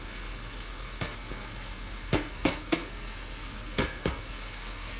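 Onions frying in oil in a pot, sizzling steadily, as soaked mung beans are poured in from a bowl, with a series of sharp knocks, about seven, spread through the pouring.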